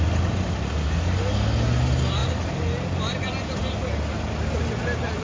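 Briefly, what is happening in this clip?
Floodwater rushing across a road in a steady loud wash.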